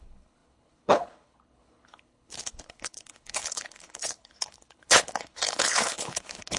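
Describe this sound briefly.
Trading-card box and a foil card pack handled and torn open by hand: irregular crinkling, crunching and tearing with sharp clicks.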